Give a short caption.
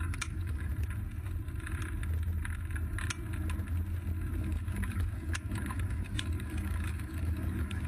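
Steady low rumble of wind and road vibration picked up by a seat-post-mounted camera on a moving bicycle, with frequent small clicks and rattles as the wheels run over bumps in the road surface.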